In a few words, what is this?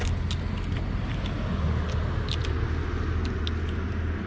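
blue jay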